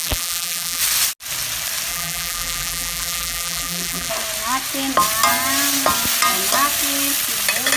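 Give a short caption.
Chopped onions and tomatoes sizzling in hot oil in a metal wok, stirred with a spatula that clicks and scrapes against the pan.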